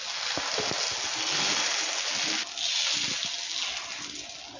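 Dosa batter sizzling on a hot, oiled dosa griddle as it is ladled on and spread in circles with the back of a steel ladle, with a few faint ladle taps in the first second. The hiss dips briefly near the middle and fades near the end.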